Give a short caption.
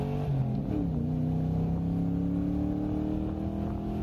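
Fox-body Ford Mustang's engine and exhaust heard from inside the cabin while driving. The engine note climbs under acceleration, drops sharply at a gear change and climbs again. In a short final stretch it runs steadily at a low pitch.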